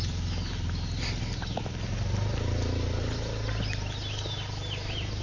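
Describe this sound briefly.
Outdoor rural ambience with a steady low rumble.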